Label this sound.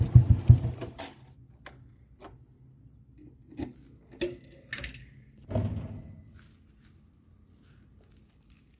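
motorcycle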